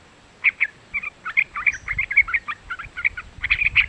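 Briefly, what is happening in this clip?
Young yellow-vented bulbul singing.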